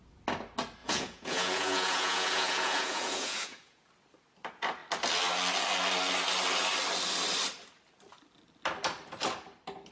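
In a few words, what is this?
cordless driver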